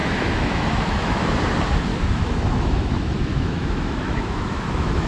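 Ocean surf breaking on a sandy beach, a steady rush of noise, with wind buffeting the microphone and adding a low rumble.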